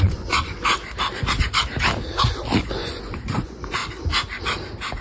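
Yorkshire terrier panting, quick even breaths at about three a second.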